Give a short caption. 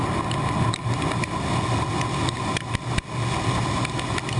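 Case IH 1680 Axial-Flow combine threshing wheat, heard from inside the machine at the rear of the rotor and concave. A loud, steady mechanical din with a low hum and a higher whine, over a constant rattle of straw and grain striking the sheet metal.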